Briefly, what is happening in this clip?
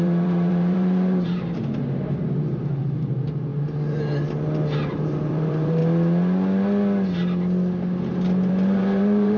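Modified VW Caddy's swapped-in Audi S3 TFSI turbocharged four-cylinder, heard from inside the cabin under hard track driving.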